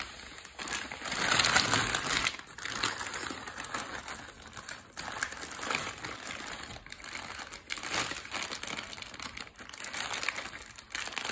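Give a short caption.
Plastic courier mailer and clear plastic wrapping crinkling and rustling as they are handled and pulled open, an irregular crackle with frequent louder crunches.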